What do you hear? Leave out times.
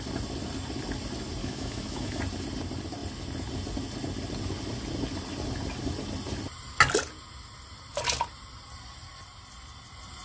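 Water sounds from a pot of sliced potatoes in water on the stove, broken by a handful of sharp knocks.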